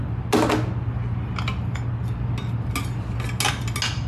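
Metal clicks and clinks from handling a compact circular saw while fitting its blade, with one sharp click about half a second in and a flurry of lighter clinks toward the end.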